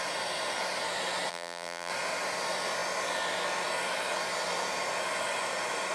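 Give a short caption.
Handheld craft heat tool running steadily, blowing hot air with a constant motor hum, drying crackle medium and paint to speed up the crackling.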